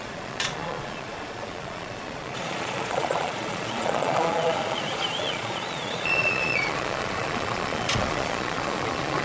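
Outdoor wind noise with birds calling: thin, high whistled calls, one wavering around the middle and a held whistle that drops in pitch a little later, plus lower calls around three and a half seconds in. Two sharp clicks stand out, about half a second in and near the end.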